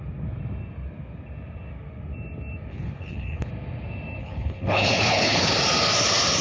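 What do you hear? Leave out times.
Backup alarm of a 2011 International DuraStar box truck beeping steadily over the low running of its diesel engine.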